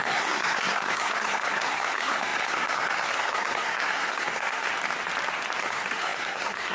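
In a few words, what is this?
applause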